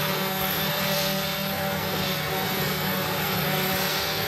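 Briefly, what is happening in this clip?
Claas Jaguar 960 self-propelled forage harvester running at working load as it chops hay, a steady engine-and-machinery sound with several held whining tones over a hiss.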